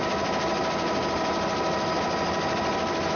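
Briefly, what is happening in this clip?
Light helicopter's rotor and engine running steadily: a rapid blade chop with a steady whine on top.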